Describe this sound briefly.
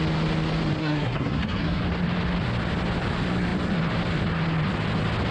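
Onboard sound of a 250 cc four-stroke, 20 hp rental go-kart engine running hard through a lap.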